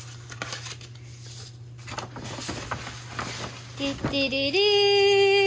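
Tissue paper rustling and crinkling as it is pulled out of a paper shopping bag. Near the end a person hums one long, steady note, louder than the paper.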